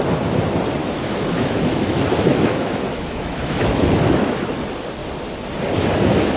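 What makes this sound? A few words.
wind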